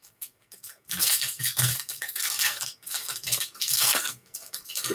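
A baseball card pack's plastic wrapper being torn open and crinkled by hand. It starts about a second in and goes on in irregular crackly bursts until near the end.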